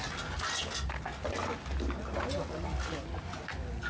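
Indistinct voices of people talking, over a low, uneven rumble on the microphone and a few short clicks.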